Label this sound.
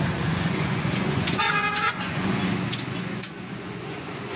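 traffic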